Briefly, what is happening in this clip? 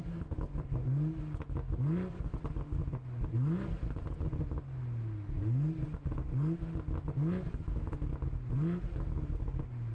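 2020 BMW M340i's turbocharged 3.0-litre inline-six idling steadily.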